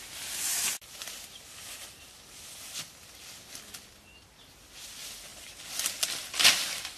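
Rustling of tall grass and leaves as someone moves through them, with a louder rustling swell that stops abruptly about a second in. From about six seconds in come several sharp swishing strokes, the loudest two near the end: a blade slashing through grass and brush.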